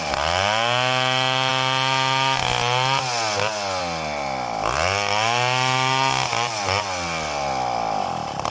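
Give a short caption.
TECOMEC chainsaw ripping lengthwise through a coconut log, freehand milling it into boards.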